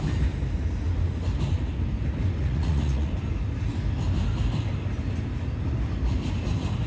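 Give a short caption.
Double-stack intermodal freight train's well cars rolling past, a steady low rumble of steel wheels on rail.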